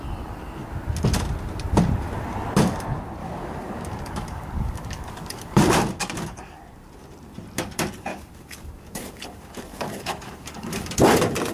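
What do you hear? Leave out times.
Metal siding being pulled off the rear of a travel trailer: thin sheet metal bending and crinkling, with irregular sharp snaps and clatters.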